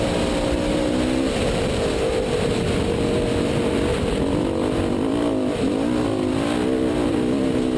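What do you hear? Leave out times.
Dirt bike engine running under way, its pitch rising and falling again and again as the throttle is worked over the trail, with wind rushing over the microphone.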